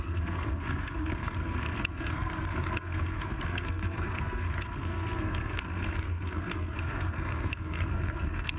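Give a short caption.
Steady wind and road rumble picked up by a GoPro Hero 2 mounted on a moving bicycle's seat post, with frequent small ticks and rattles from the bumpy ride.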